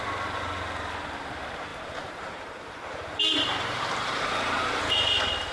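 Bajaj Platina 100cc single-cylinder four-stroke motorcycle engine running steadily under way. A horn gives a short, loud beep about three and a half seconds in, and beeps again more weakly a second and a half later.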